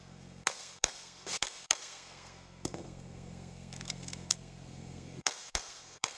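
Semi-automatic pistol fired in quick pairs of shots, about ten sharp cracks in all, with short pauses between the strings.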